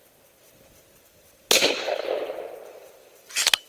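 A single shotgun blast about one and a half seconds in, echoing for over a second as it dies away. Near the end, a quick run of sharp mechanical clacks follows.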